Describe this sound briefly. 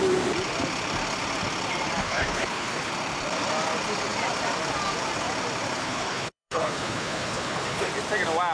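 Steady outdoor noise with scattered faint voices in the background.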